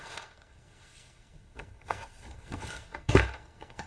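Hot Wheels die-cast cars in their card-and-plastic blister packs being handled and taken out of the cardboard case: light rubbing and a few knocks, the loudest a dull thump a little over three seconds in.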